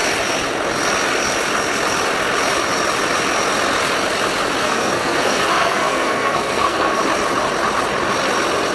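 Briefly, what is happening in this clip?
The four Rolls-Royce AE 2100J turboprop engines and propellers of a ShinMaywa US-2 flying boat run steadily as it taxis on the water, with a faint high whine coming and going.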